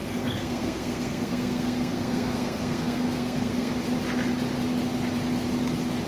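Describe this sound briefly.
Washing machine drain pump humming steadily while powered up for testing, one steady low tone over a faint noisy hiss.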